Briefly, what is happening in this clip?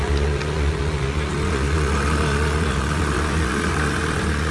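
Sports-car engines running as the cars creep past in slow traffic.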